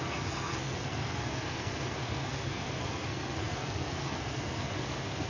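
Steady flight-deck noise of an airliner in flight: an even rush of airflow and air-conditioning hiss over a low engine hum.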